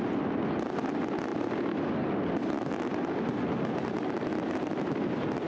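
Castillo fireworks display by Pirotecnia Global-Foc: aerial shells bursting in a dense, unbroken barrage, many bangs and crackles overlapping with no pause.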